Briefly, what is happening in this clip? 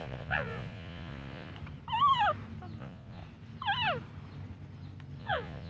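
Infant macaque calling over and over.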